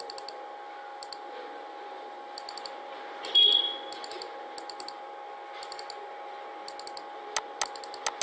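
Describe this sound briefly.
Computer keyboard typing in irregular runs of clicks over a steady low hum. A few brief high-pitched squeaks come through.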